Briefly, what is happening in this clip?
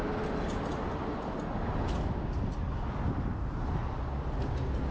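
City street traffic heard while riding, under a steady low rumble of wind on the microphone.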